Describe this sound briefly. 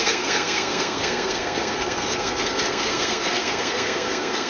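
Water hissing from a hose onto a metal wire dog crate and concrete, over a steady machine hum.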